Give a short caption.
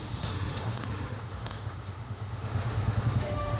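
Busy street sound: a steady low vehicle rumble with people's voices.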